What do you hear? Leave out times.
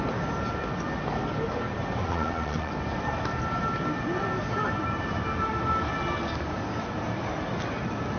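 City street ambience: many voices talking in the background over passing traffic.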